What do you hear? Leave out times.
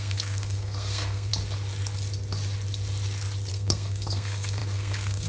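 Hand kneading and squishing raw beef mince in a stainless-steel bowl: irregular wet squelching with small ticks, over a steady low hum.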